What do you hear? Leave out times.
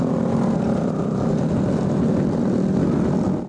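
Steady running noise of a group of motorcycles and scooters riding together on the road, heard from one of the moving bikes.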